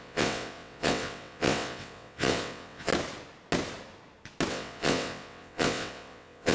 Reading, UK - from disco to firework display ...
from disco to firework display ... dpa 4060s clipped to bag to zoom h5 ... mill race in the background ... voices ... recorded at wedding celebration ...